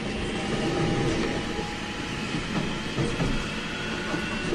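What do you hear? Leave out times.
Running sound of a JR Central 313 series 2500 subseries electric train under way: a steady rumble with a faint whine, and the wheels clicking now and then over rail joints.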